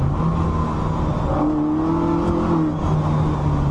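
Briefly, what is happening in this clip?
Car engine heard from inside the cabin under hard driving. Its note rises and falls as the throttle is worked, over steady road and wind noise.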